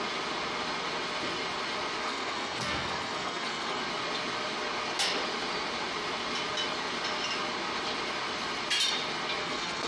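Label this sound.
industrial machinery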